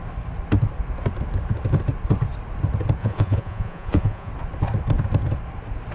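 Computer keyboard typing: quick runs of key clicks with a few louder single key strikes between them.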